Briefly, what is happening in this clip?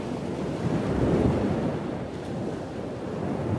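Waves washing, with wind blowing across the microphone.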